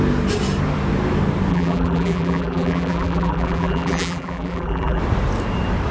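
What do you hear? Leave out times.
Road traffic.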